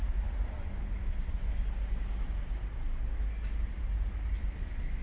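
Audi RS4 B9 Avant's twin-turbo V6 idling: a loud, steady low exhaust rumble with no revving.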